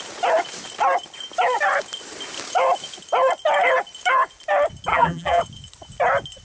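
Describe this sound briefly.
Beagles barking in full cry as they run a rabbit's track: a quick, almost unbroken string of barks with only brief pauses.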